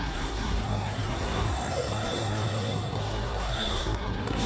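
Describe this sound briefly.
Outboard motor running steadily under way, with water rushing and splashing past the hull and wind noise, plus a steady high-pitched whine above it.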